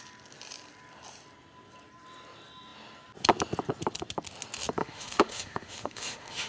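Stone roller of a traditional Tamil grinding stone (ammi kal) rolled over black peppercorns and cumin seeds on the flat stone slab. The dry seeds crack and grate under the stone in quick, irregular clicks and scrapes, starting about halfway in.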